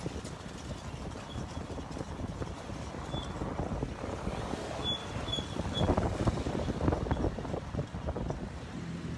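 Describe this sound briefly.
Motorcycle engine running under way, its pitch rising and falling with the throttle.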